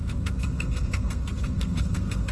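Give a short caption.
Steady low rumble of a locomotive heard from inside its cab as it rolls slowly along a yard track.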